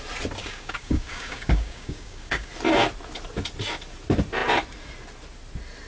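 Small craft tools and supplies being handled while someone looks for a pin: a scattering of soft knocks and clicks with two short rustles, the louder one about halfway through.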